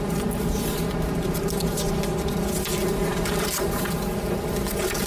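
Steady low rumble of wind on the microphone with a faint steady hum, and a few soft rustles and clicks of paper as the officiant handles his script.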